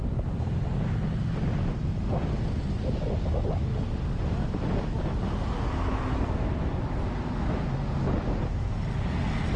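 Wind buffeting the microphone over the steady low road and engine noise of a car driving.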